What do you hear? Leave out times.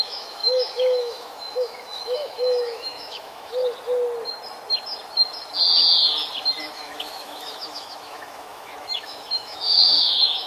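Birdsong ambience.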